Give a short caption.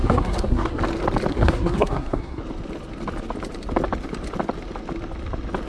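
Cube bicycle rattling over rough ground: many sharp clicks and knocks from the bike, over a low rumble of wind on the camera's microphone.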